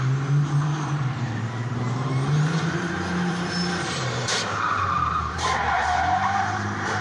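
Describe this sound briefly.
Cummins ISB turbo-diesel in a Ford F1 pickup revving up and down hard while the rear tyres squeal and skid through burnout donuts.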